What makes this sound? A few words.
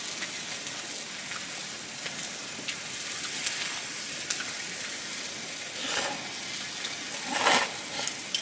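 frying pan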